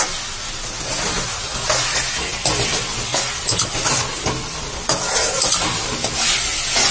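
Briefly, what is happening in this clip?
A spoon stirring and scraping a thick, wet pumpkin-and-sugar mash in a metal kadhai as it cooks, with a steady sizzle and irregular sharp clicks of the spoon against the pan. The sugar has just melted and let out its water into the mixture.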